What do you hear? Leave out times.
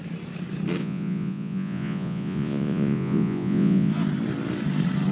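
Dirt bike engines revving up and down as the bikes ride a motocross track.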